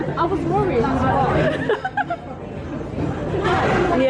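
Voices chatting at a restaurant table over the background murmur of a busy dining room, with a louder voice near the end.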